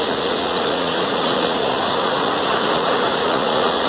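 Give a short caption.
Steady motor hum under a constant hiss of air and water, from the aquariums' air pumps and filtration running.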